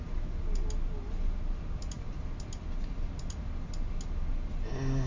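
Scattered sharp clicks of a computer mouse and keyboard, a click or a quick pair every second or so, over a steady low hum.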